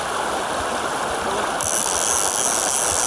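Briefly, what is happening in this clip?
Small woodland stream running over rocks: a steady rush of water.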